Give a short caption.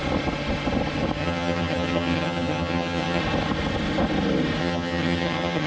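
2020 BMW S1000XR's inline-four engine pulling through the gears.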